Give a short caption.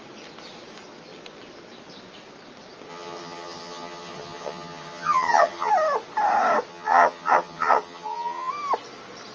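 Toy poodle puppy, about seven weeks old, whimpering.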